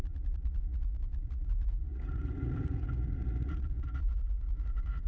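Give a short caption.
Polaris RZR 1000 XP side-by-side's twin-cylinder engine running at low revs.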